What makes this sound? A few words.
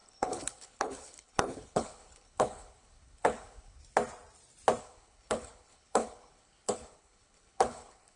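wood chopping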